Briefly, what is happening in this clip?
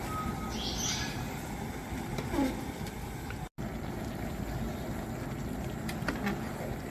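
A steady low outdoor rumble with scattered short bird chirps, and a few clanks of a metal ladle against a large aluminium cooking pot as a big batch of chicken kurma is stirred.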